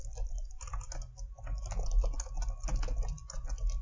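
Typing on a computer keyboard: a quick, uneven run of key clicks as a line of code is entered.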